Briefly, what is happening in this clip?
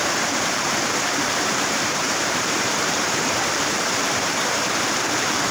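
Waterfall on a mountain stream pouring over rock ledges: a steady, loud rush of falling water.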